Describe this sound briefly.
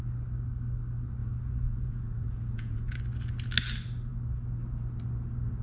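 Light clicks and taps of small rod-repair parts being handled, over a steady low hum.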